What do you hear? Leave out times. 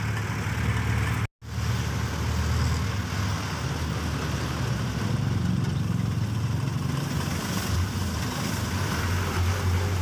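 Jeepney's diesel engine running as it drives through town traffic, heard from inside the cabin as a steady low hum.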